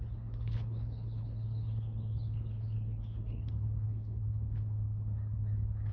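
A bird calling, a run of short high notes stepping down in pitch, from about a second in until nearly four seconds in, over a steady low hum.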